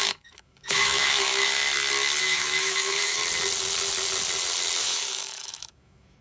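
Cordless electric ratchet with a 9/16-inch socket spinning a nut off a drive's anode stud. It gives a short burst, then about half a second in runs steadily for about five seconds before stopping.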